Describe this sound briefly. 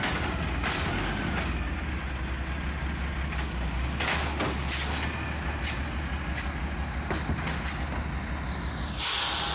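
Automated side-loader garbage truck dumping recycling carts: the diesel engine runs under load while the hydraulic lifting arm works with a rising and falling whine, and the cart and falling recyclables make repeated knocks.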